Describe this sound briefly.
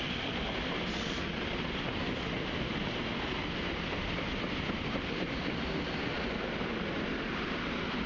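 NJ Transit passenger trains rolling past close by.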